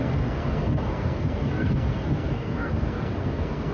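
Steady rumble of heavy road traffic on a bridge, with wind buffeting the microphone and a few faint short chirps.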